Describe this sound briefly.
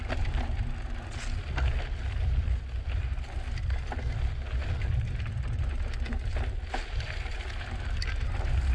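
Drop-bar mountain bike riding a rocky dirt trail: tyres crunching over gravel and rock, with quick knocks and rattles from the bike over bumps.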